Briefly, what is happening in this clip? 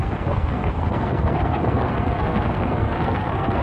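Wind buffeting the microphone on the open deck of a Nile river cruise ship, over the low drone of the ship's engines.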